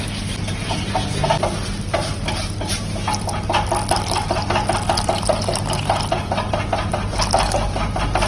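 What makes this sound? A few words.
liquid pouring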